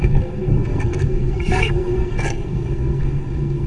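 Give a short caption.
Steady low rumble of wind and riding noise on the microphone of a camera mounted on a moving bicycle.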